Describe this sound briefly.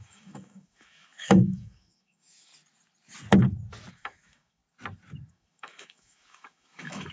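Canoe paddle strokes in calm water.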